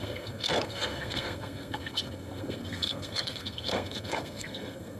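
Water pump of a Mercedes M112 V6 being turned by hand at its pulley hub, with the belt off: its bearing gives a scattering of irregular clicks and scrapes, loudest about half a second in and again in a cluster near the end. The bearing is worn out, which the owner puts down to the pump pulley having worked loose.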